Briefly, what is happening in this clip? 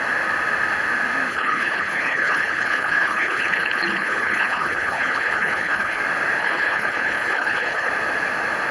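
Distant Boeing 787 turbofans at taxi power, a steady hiss with a faint whine.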